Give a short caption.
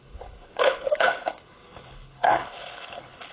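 Handling clatter of a 12 V handheld car vacuum cleaner being emptied: plastic clicks and knocks as the clear dust bowl and pleated filter come off, with small plastic bits rattling out onto a wooden tabletop.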